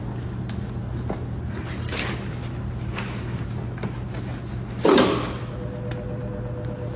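Scattered clicks and rustles of straps, buckles and gear as firefighters secure a victim in a rescue basket, over a steady low hum. About five seconds in comes one sharp metallic clank that rings on for about two seconds.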